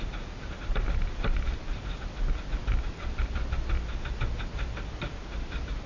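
A hand pushing and spreading dry wood-shaving bedding: an uneven run of small crackles and rustles, with a couple of louder crunches about half a second in.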